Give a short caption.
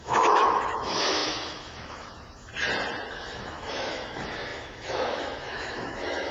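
A man breathing hard after a set of plyometric jumps.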